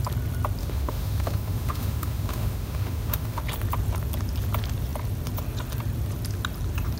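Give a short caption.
Koala joey suckling milk from a bottle's rubber teat: faint, irregular small clicks and smacks of sucking, over a low steady hum.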